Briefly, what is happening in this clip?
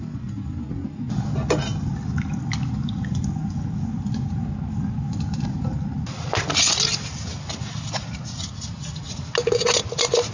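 Metal clinks, knocks and rattles of an MSR Windburner cook pot and its wire hanging kit being handled and fitted together, in scattered sharp strikes with a few louder knocks. A steady low rumble runs underneath.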